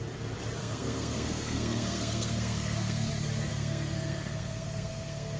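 Steady hum of a motor vehicle's engine, swelling about one and a half seconds in and easing off again, with a brief tick in the middle.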